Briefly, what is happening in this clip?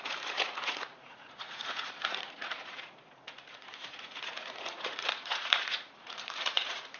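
Sheets of dry wax paper crinkling and rustling as slices of meatloaf are folded and wrapped in them by gloved hands. The crackling comes in runs with a few short pauses.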